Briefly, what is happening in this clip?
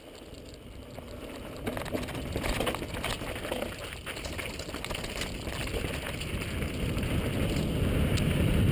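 Mountain bike descending a granite rock garden onto dirt singletrack: tyres rolling and skittering over rock and gravel, with frequent sharp clatters and knocks from the bike over the rocks.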